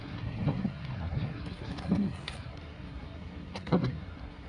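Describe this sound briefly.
Inside the cabin of a Mercedes-Benz car driving through a flooded street: a steady low rumble of engine and tyres in water.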